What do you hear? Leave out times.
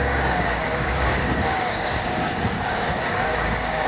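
Hyundai Verna's engine running and spinning the bare front brake disc while emery paper is pressed against it: a steady hum under an even abrasive scraping. The disc is being roughened to remove its glazed surface, which causes the brake pedal vibration.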